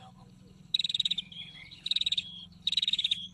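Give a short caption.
Caged female prenjak giving its ngetir call.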